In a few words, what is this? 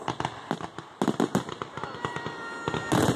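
fireworks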